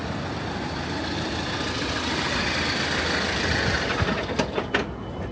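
A vehicle passing on a city street: its noise swells to a peak about two and a half seconds in and fades away, with a couple of sharp clicks near the end.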